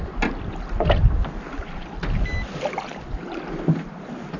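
Small waves lapping against the hull of a small boat, with light, irregular slaps and knocks.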